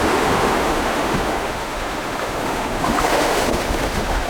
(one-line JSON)
{"title": "Nangan Township, Taiwan - Sound of the waves", "date": "2014-10-14 10:48:00", "description": "At the beach, Sound of the waves, A boat on the sea afar\nZoom H6+ Rode NT4", "latitude": "26.17", "longitude": "119.93", "altitude": "16", "timezone": "Asia/Taipei"}